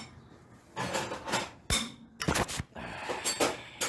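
Metal tools and engine parts clinking and knocking against each other as they are handled, in a string of sharp strikes. The loudest is a ringing clank a little over halfway through, followed at once by a quick cluster of knocks.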